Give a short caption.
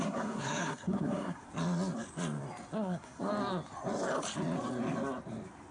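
A litter of month-old German Shepherd puppies growling and squealing as they play-fight, in short clusters of small high cries and growls.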